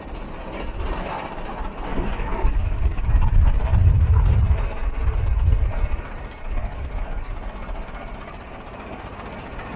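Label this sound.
tractor engine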